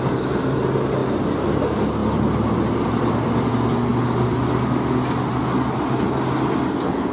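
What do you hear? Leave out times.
Heavy diesel trucks running past with road traffic.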